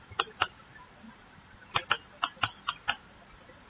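Computer mouse clicking, short sharp clicks: two about half a second in, then a quick run of six between two and three seconds in, and one more at the very end.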